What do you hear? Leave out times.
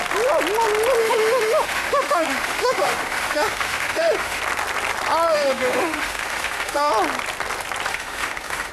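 Studio audience applauding. A man laughs and makes short vocal sounds over the clapping.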